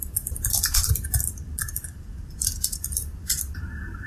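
Computer keyboard being typed on: rapid key clicks in several short bursts, stopping a little before the end.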